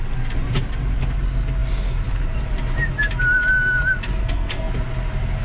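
Tractor engine running steadily while driving, heard from inside the cab, with scattered light clicks and rattles. A short, thin high whistle comes about two and a half seconds in.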